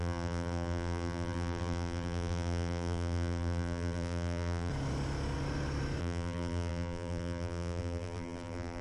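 Suzuki DR650's single-cylinder four-stroke engine running steadily under way on a dirt track, easing off slightly near the end.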